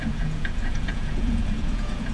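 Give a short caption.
Low, steady rumble of a Dodge pickup's engine towing a personal-watercraft trailer at crawling speed. Bursts of rapid clicking rattle come and go as the trailer rolls over the rough ground.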